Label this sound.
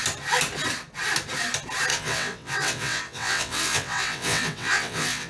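hand saw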